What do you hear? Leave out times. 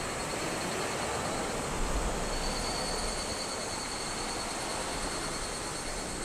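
Wind buffeting the microphone in gusts over a steady rushing noise, with a thin high whine that comes and goes.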